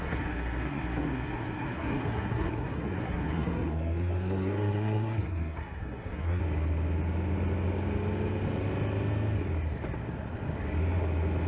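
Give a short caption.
Triumph Tiger Explorer XRx motorcycle's inline three-cylinder engine running under way, with wind rush on the microphone.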